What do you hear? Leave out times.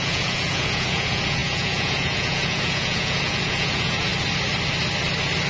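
Stationary engine driving a belt pulley, running steadily with a continuous low drone and hiss.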